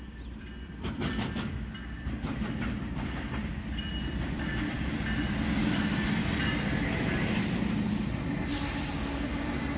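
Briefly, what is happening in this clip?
Diesel-hauled freight train of tank cars passing close by.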